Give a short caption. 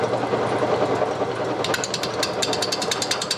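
Homemade wood lathe running at its slowest pulley speed with a large off-center blank whirling in an offset chuck, and a gouge taking an interrupted cut that hits the wood each time the high side comes round, giving a fast, hard rattling with cutting hiss.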